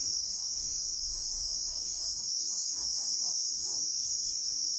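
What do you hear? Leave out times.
Steady, high-pitched drone of insects, loudest throughout, with faint scattered clicks and a few soft knocks from a nylon fishing net being hauled in and sorted on the wooden planks of a boat.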